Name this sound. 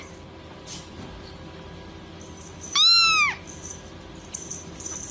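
kitten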